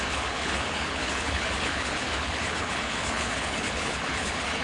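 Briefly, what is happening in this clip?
Long freight train of open-top wagons rolling past steadily, with the wheels running on the rails.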